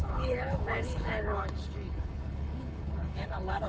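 Steady low engine and road rumble inside a moving car's cabin, with voices talking over it in two stretches, near the start and near the end.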